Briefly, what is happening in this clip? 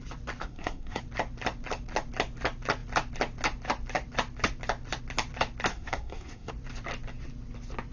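A deck of tarot cards shuffled by hand.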